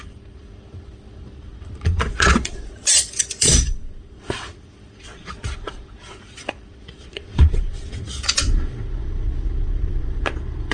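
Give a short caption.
Small metal parts and tools of a rotary hammer being handled and fitted together on a workbench: scattered light clicks, taps and clinks.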